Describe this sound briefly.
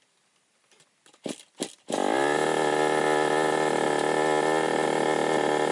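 A few clicks.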